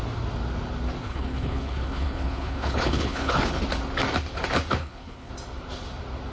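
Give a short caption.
Inside an Alexander Dennis Enviro400 double-decker bus on the move: the E40D chassis's diesel engine and driveline run with a steady low rumble and a droning tone that drifts slowly in pitch.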